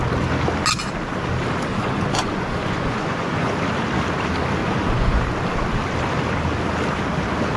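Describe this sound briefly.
Steady rush of a small, fast-flowing stream running high after snow.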